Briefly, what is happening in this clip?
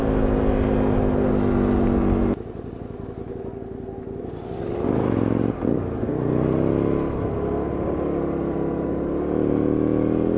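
Aprilia Tuono 1000R's V-twin engine heard from on board under hard riding, with wind noise. The revs repeatedly climb and fall as it accelerates and slows through bends.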